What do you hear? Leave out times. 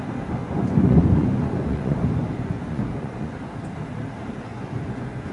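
Thunder rolling.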